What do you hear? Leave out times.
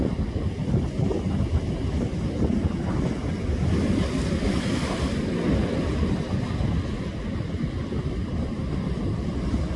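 Heavy surf breaking and washing over rocks, under a steady low rumble of wind buffeting the microphone.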